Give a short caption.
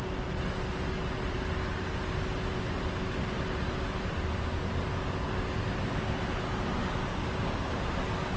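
Road traffic crossing an intersection.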